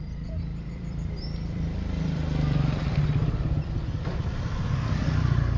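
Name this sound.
vehicle engine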